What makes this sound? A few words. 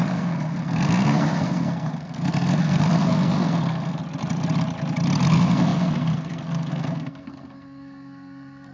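model aircraft engine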